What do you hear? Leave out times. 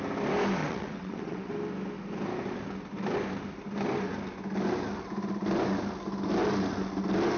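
Ducati 1299 Superleggera's 1285 cc Superquadro L-twin running at idle.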